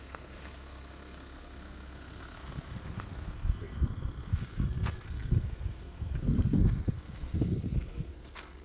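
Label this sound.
wind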